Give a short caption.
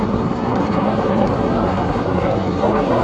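Propeller aircraft engine droning steadily in flight, a low even hum with several pitched layers, heard on an old film soundtrack.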